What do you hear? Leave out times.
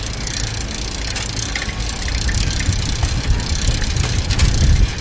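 Bicycle riding along city streets, heard from the bike: a steady rolling hiss with low rumble and occasional knocks and rattles over bumps.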